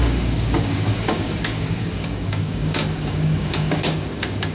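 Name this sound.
circuit board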